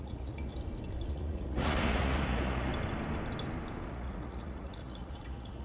impressive architecture by architects Schultes & Frank, great acoustic inside. in the middle o this space, there's a little fountain with a white egg floating over the water. the deep rumble comes from the heavy iron gates at the entrance.